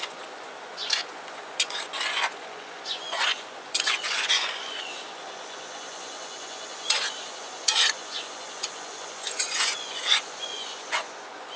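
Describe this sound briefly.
Metal spoon stirring thick crawfish and corn jambalaya in a cast-iron pot, with irregular scrapes and knocks of the spoon against the pot.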